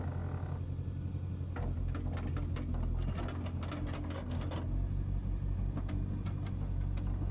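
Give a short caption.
Excavator's diesel engine running steadily under hydraulic load as its bucket pushes and drops soil.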